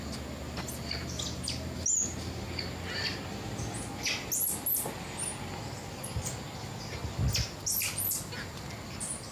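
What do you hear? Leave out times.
Squirrel monkeys chirping.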